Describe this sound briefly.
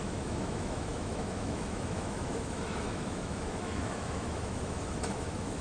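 Escalator running with a steady mechanical hum and noise, broken by a few sharp clicks.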